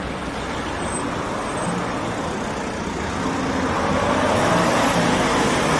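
Street traffic: cars and vans driving past close by, engine and tyre noise that grows louder about four seconds in as a vehicle passes right in front.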